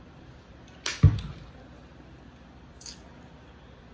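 A plastic water bottle set down on a desk with a thump about a second in, then a lighter click about three seconds in.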